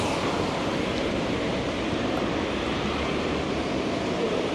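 Steady outdoor street ambience: an even hiss of background noise with no distinct events.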